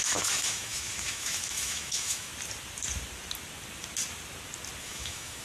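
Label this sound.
kitten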